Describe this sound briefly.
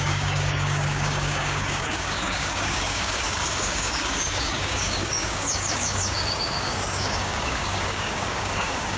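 River water running steadily below.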